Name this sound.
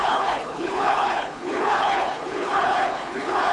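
crowd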